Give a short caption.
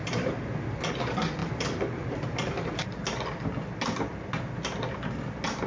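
Plastic LEGO Technic parts of a hand pump clicking and knocking as the pump is handled and its lever worked.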